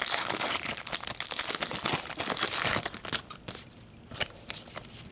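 Foil wrapper of a Pokémon trading-card booster pack crinkling and tearing as it is ripped open, a dense crackle for about three and a half seconds. It then drops to a few soft ticks and rustles as the cards are slid out.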